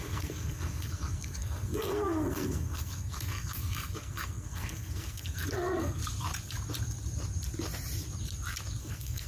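People eating roast chicken with their fingers: soft chewing and lip-smacking clicks, with two short wavering voiced sounds, one about two seconds in and one past the middle.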